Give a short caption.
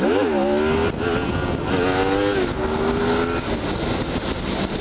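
Honda VFR's V4 engine revving hard as the rider lifts the front wheel into a wheelie.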